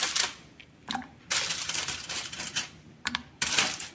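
Aluminium-foil chocolate wrapper crinkling and rustling in several short, irregular bursts as squares of chocolate are pulled out of it and added to a pan of milk.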